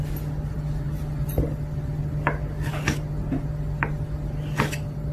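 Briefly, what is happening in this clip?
A small kitchen knife cuts diagonal slits into rolled bread dough on a marble pastry board, giving about a dozen faint, short ticks as the blade meets the board. A steady low hum runs underneath.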